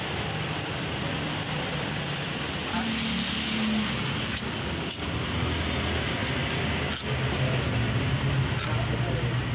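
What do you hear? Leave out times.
Steady street traffic noise under indistinct background voices, with a few light clicks.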